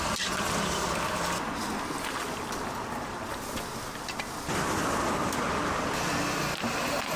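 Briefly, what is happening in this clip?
Roadside traffic noise with occasional clinks of metal utensils.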